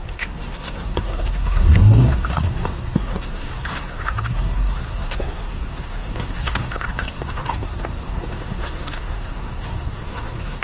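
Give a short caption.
Scattered light clinks and taps of hand tools working on a bare Isuzu 4BD2T diesel engine block.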